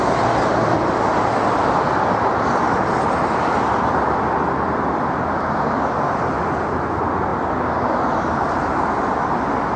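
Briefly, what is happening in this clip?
Steady, loud roar of a distant widebody jet airliner's engines on the runway, with no single event standing out.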